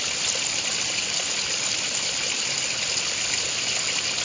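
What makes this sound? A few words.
waterfall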